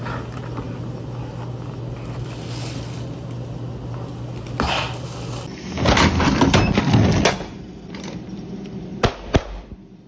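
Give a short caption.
Kitchen cooking and packing noises. A steady low hum runs under light scraping as a spatula works food in a pan on a gas stove.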